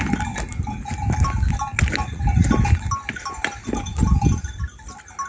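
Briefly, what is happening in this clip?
Small bells on a grazing flock of goats tinkling again and again at two pitches, over a low, gusting wind rumble on the microphone.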